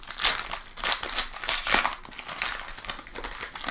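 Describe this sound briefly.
Trading-card pack wrapper crinkling as it is handled and torn open: a dense, irregular, mostly high-pitched crackle.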